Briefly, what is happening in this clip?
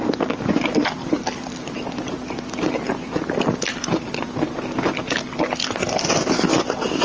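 Close-miked eating sounds: a person biting and chewing mouthfuls of Oreo-topped cream cake, with scattered soft crunches of the chocolate cookie and wet mouth clicks. A low steady hum runs underneath.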